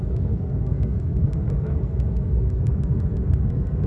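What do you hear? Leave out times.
Steady low road rumble of a car driving on a wet road, with two brief thumps.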